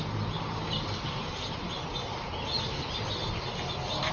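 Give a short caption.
Birds chirping in short, scattered calls over a low, steady hum.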